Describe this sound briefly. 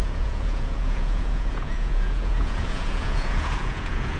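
Isuzu Giga concrete mixer truck's 14,250 cc diesel engine running under way, a steady deep rumble heard from inside the cab, with a few short rattles and clicks.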